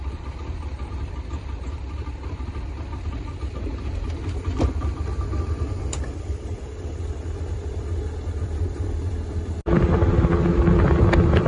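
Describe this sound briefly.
Small speedboat's engine.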